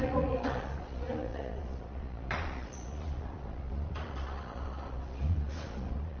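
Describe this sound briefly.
Table tennis ball clicking as it strikes the table and the bats.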